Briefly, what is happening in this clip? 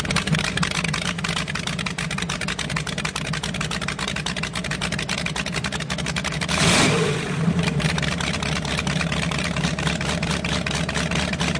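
Big-block V8 of a Pinto wagon drag car, running through open exhaust stacks, idling steadily.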